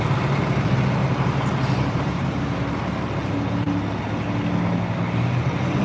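Fire engine's diesel engine running steadily as the truck drives away, with a short burst of hiss at the very end.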